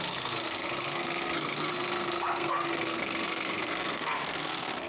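Card flapping against the spokes of a spinning bicycle wheel, a steady rapid buzz meant to sound like a motorbike engine.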